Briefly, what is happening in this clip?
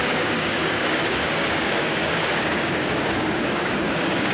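Several racing ATVs running hard around a dirt TT track, their engines loud and unbroken throughout.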